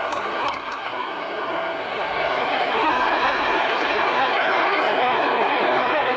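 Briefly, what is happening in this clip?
Engines of a landing jet airliner.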